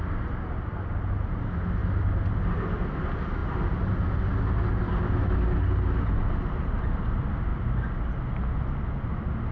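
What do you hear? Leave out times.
Motor-vehicle traffic passing out of sight.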